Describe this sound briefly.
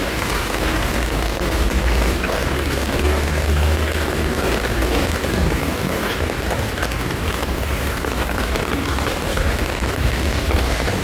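Steady rain falling on wet street paving, many small drop clicks over an even hiss, with an uneven low rumble underneath.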